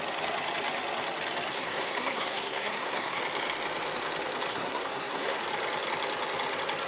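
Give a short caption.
Hornby 3½-inch gauge live-steam Stephenson's Rocket model locomotive running: a fast, even mechanical clatter over a steady hiss.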